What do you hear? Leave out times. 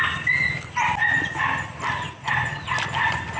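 A dog yelping and barking in quick, repeated short calls, over a steady low hum.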